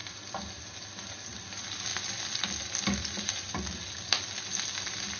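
Chopped onions sizzling in butter in a nonstick frying pan on low flame, being softened without browning, with irregular taps and scrapes of a silicone spatula stirring them, more frequent from about one and a half seconds in.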